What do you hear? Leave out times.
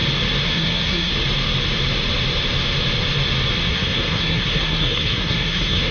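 Steady drone of a CZAW SportCruiser light aircraft in flight, its Rotax 912 engine and propeller running continuously with a constant high whine over the low hum.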